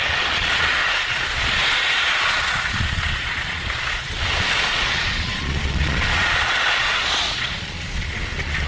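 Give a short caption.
Wind rushing over a GoPro's microphone during a fast ski descent.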